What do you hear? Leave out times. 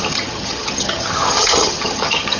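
Close-miked eating of corn on the cob and seafood in thick Padang sauce: repeated bites, crunching and chewing.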